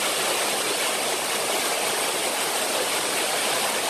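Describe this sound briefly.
Scatter Fall waterfall pouring: a steady, loud rush of falling water that does not let up.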